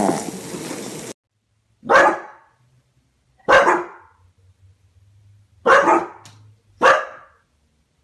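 Four sharp single barks from a yellow Labrador-type dog, spaced one to two seconds apart. Just before them, a puppy's snoring cuts off about a second in.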